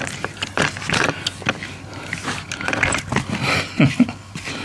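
Close handling noise of a cat rubbing and bumping against the recording device: scattered clicks, scrapes and rustles, with a short low falling sound about three and a half seconds in.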